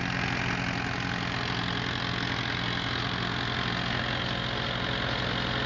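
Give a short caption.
Mahindra Arjun Ultra-1 555 DI tractor's diesel engine running steadily, driving a thresher whose drum and fan whir as straw is fed through and chaff blows out.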